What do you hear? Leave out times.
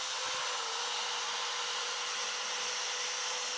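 Handheld electric drill running steadily with a grinding bit in the port of a finned motorcycle cylinder: a steady motor whine over the rasp of the bit on the metal.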